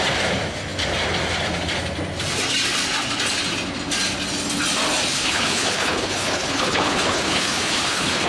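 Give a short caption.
Caterpillar 345C UHD excavator's diesel engine running under load while its hydraulic demolition grapple swings and loads scrap metal into a steel container, with irregular metal clanking and scraping throughout.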